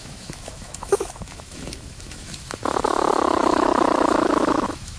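A young platypus in its nesting burrow gives a buzzing call about two seconds long, starting about three seconds in, after a few faint clicks.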